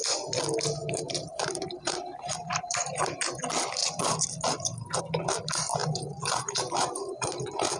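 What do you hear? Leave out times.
Close-miked chewing of fried chicken and rice with chilli sambal, full of wet mouth clicks and smacks, with fingers squishing and tearing at the chicken.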